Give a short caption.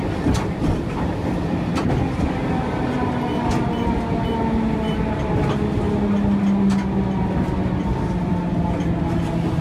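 A 1959 Gotha T57 tram running along street track, heard from inside the driver's cab.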